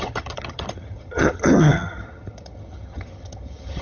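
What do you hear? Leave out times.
Quick clicking of computer keys.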